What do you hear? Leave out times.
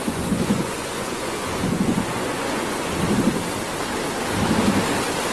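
Thunderstorm with heavy rain and strong gusts.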